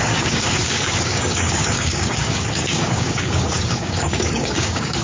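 Water splashing and churning as a dense shoal of fish crowds and thrashes at the surface of a pond, gradually fading.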